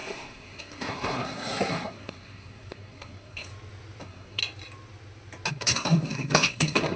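Kitchen utensils and pots clinking and clattering as they are shifted about, with scattered clicks at first and a dense run of quick clicks and knocks in the last two seconds.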